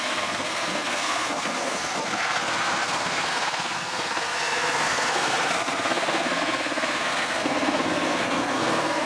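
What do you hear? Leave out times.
Rescue helicopter hovering close overhead: the steady, loud rotor and turbine noise of a helicopter during a winch rescue.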